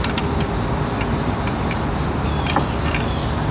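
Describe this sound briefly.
Hard plastic parts of a Dolphin robotic pool cleaner being handled as the manifold is worked onto its housing.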